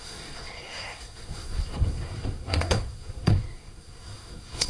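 Wooden closet door being handled and pushed shut, with a few soft knocks and bumps, then a sharp thud as it closes near the end.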